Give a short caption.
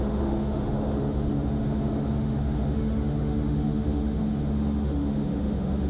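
The B-29 Superfortress's four Wright R-3350 radial engines and propellers running at high power during the takeoff roll, heard from inside the glazed nose as a loud, steady drone with rumble.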